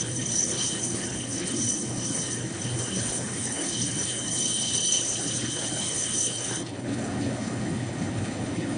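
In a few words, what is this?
sander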